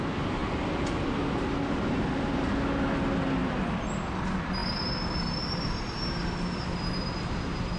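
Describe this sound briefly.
City street traffic: a steady rumble of vehicle engines.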